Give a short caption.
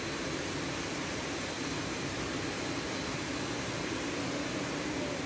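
Dryer blowers of a Christ rollover car wash gantry running: a steady, loud rush of blown air with a low hum under it as the car is dried.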